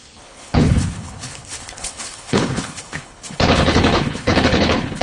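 Gunfire: two single sharp shots a little under two seconds apart, then three quick bursts of automatic fire in the last two seconds.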